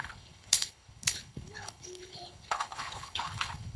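Dry twigs snapped by hand and dropped into a shallow woven basket: a few sharp cracks and small clatters of wood.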